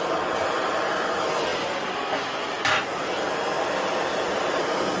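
Steady hiss of a handheld propane torch flame as it is played over a small wooden toy. A single sharp knock comes about three seconds in.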